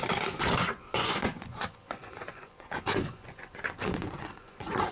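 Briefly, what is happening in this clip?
Scissors cutting through a large sheet of patterned scrapbooking paper: a run of irregular snips mixed with the crackle and rustle of the sheet being handled.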